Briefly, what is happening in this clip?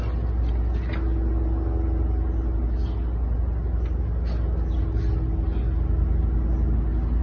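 Steady low outdoor rumble with a faint droning hum, and a few light clicks scattered through it.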